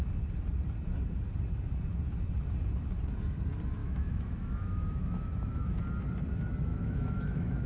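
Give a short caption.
Airbus A380 cabin during the takeoff roll.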